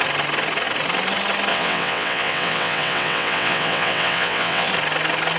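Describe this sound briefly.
Vehicle engine running steadily under throttle, its pitch dipping and rising again several times as the revs change.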